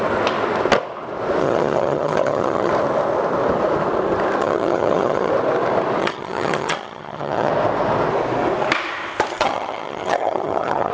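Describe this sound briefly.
Skateboard wheels rolling on concrete and stone pavement.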